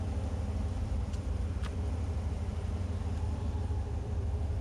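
A 2021 Ram 1500 pickup's engine idling with a steady low rumble, heard close by at the rear of the truck.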